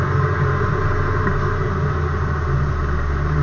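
Car engine and road noise heard from inside the cabin while driving: a steady low rumble with a slight rise in the engine note near the end.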